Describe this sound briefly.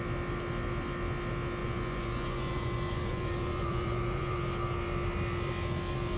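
Running 4-ton R-410A outdoor condensing unit: compressor and condenser fan giving a steady hum with one strong constant tone and fainter higher whining tones.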